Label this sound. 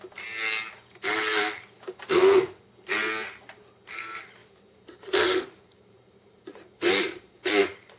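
immersion blender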